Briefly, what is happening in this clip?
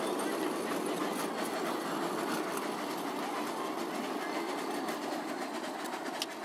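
Miniature ride-on steam train and its passenger cars rolling past on a narrow-gauge track, the steady rumble of wheels on rail fading as the train moves away.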